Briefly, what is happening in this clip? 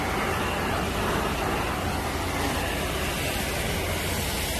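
Industrial shot-ball collection vacuum running steadily with a loud hissing noise as it sucks spilled steel shot off a concrete floor through a squeegee floor nozzle.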